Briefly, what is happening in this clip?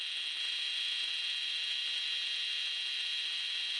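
Homemade 36-transistor, two-transformer electrofishing inverter whining at a steady high pitch while it drives a bank of halogen lamps as its load.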